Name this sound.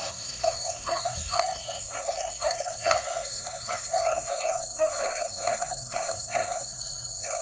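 hound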